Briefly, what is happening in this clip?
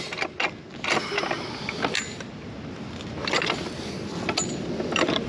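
Farm jack being pumped, its steel climbing mechanism clacking and clicking irregularly on the notched bar as the handle is worked, with chain rattle, while it strains against a chain anchored in concrete.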